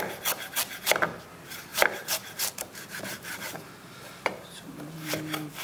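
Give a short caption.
Blunt kitchen knife chopping ginger into fine pieces: irregular knocks of the blade against the board, with scraping between strokes.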